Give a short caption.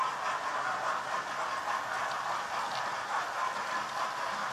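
Several model trains running around a layout together: a steady whirring rattle of their motors and wheels on the track.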